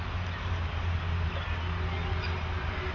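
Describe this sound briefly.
Outdoor ambience: a steady low rumble with a few faint, brief bird-like chirps.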